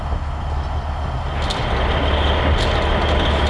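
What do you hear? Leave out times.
Diesel engine of a 1984 Peterbilt 362 cabover idling steadily.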